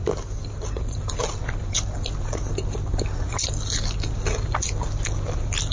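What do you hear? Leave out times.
Close-miked eating: a person chewing and biting crunchy food, with many irregular crunches and wet mouth clicks, over a steady low hum.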